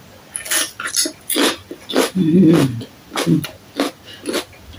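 A person biting and chewing a piece of raw red pepper: a series of crisp crunches with a few short low hums between bites.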